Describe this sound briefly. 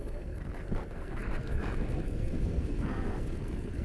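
Airflow buffeting a hand-held camera's microphone in tandem paraglider flight: a loud, steady, low rumble that wavers without letting up.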